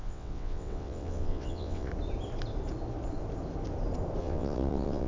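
Footsteps walking along a woodland path, with small birds chirping in short, high calls over a steady low rumble.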